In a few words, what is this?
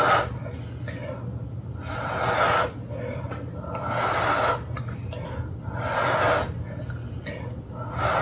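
mouth blowing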